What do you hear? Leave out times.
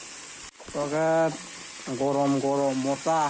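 Fish pieces and sliced onions frying in oil in an aluminium wok on a gas stove, a steady sizzle.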